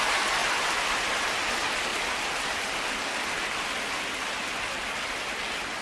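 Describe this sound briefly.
Spectators applauding after a point, the clapping fading away slowly.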